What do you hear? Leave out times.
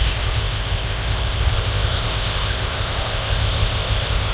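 Truck-mounted borewell drilling rig running.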